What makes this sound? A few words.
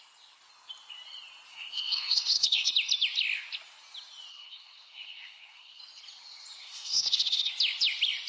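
songbird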